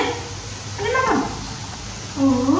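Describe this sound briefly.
A baby macaque calling.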